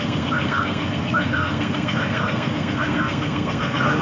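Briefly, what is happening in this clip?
Công nông farm truck's engine running steadily.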